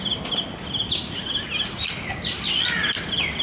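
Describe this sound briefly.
Close-up eating sounds: fingers squelching through watery soaked rice (panta bhat) and mouth smacks while chewing, as short scattered clicks. Small birds chirp continually in the background.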